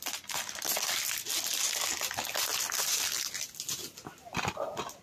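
Plastic packaging crinkling and rustling with many small clicks as a DVD is handled, loudest from about one to three and a half seconds in, then dropping to a few soft handling noises.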